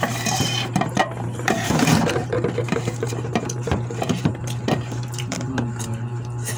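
Forks and spoons clicking and scraping on plates of rice and noodles, scattered short clicks over a steady low hum.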